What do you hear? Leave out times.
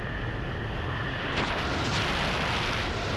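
Freefall wind rushing loudly and steadily over a helmet-mounted camera's microphone during a skydive.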